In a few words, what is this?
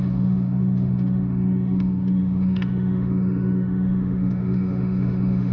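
hum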